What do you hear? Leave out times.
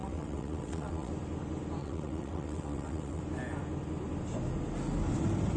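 Outdoor street ambience.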